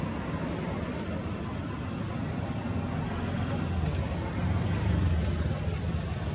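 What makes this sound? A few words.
traffic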